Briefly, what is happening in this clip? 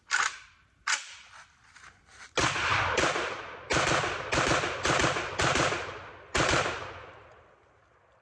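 Gunfire from a Pioneer Arms Hell Pup AK-pattern pistol in 5.56. Two single shots open.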